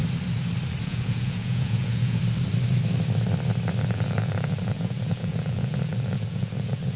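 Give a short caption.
Falcon 9 first stage's nine Merlin 1D rocket engines heard from the ground during ascent: a loud, steady low rumble.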